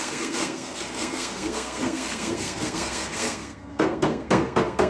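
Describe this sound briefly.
Hand wire brush scrubbing rust and dirt off the sheet-metal body of an air cooler: a steady scraping.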